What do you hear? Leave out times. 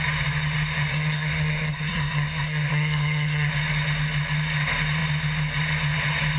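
Onboard sound of an autocross racing buggy's engine running hard at racing speed, its pitch stepping up and down with throttle and gear changes.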